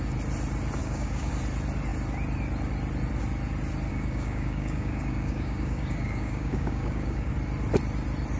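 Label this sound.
motor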